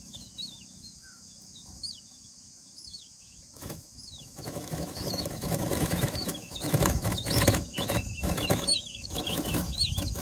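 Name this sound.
myna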